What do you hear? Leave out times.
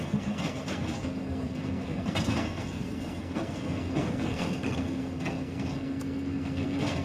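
Hyundai crawler excavator's diesel engine working under load with a steady drone, while its steel bucket scrapes and clatters through broken quarry stone. A fast rhythmic rattle comes and goes in the latter part as the loaded bucket is lifted.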